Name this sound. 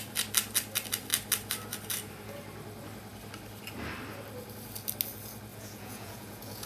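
comb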